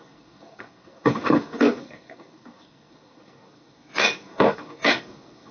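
Clear rigid plastic clamshell packaging clicking and knocking as it is handled: a cluster of clacks about one and a half seconds in, then three sharp clicks about half a second apart near the end.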